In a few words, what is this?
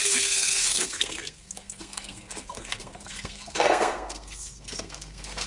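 water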